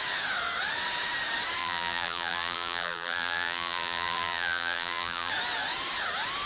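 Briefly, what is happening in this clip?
FPV quadcopter's brushless motors and propellers whining, the pitch swooping up and down continually as the throttle changes.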